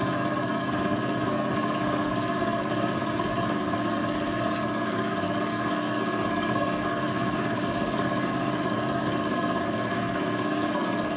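XNS300 common rail injector test bench running a full-load injection test at 160 MPa rail pressure: a loud, steady machine hum with several held tones. Near the end the sound drops off sharply as the test step finishes and the bench reduces pressure.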